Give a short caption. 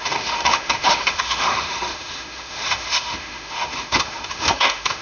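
Light rustling with scattered plastic clicks and taps from a hand handling a small plastic feeder-insect tub.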